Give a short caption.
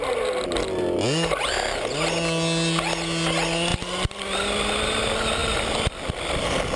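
Large-scale RC buggy's motor revving up and down as it drives hard over dirt, with rushing wind and dirt noise on the onboard microphone.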